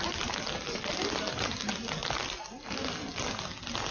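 Irregular crackling and rustling close to the microphone while walking, like a jacket or hand rubbing against the phone.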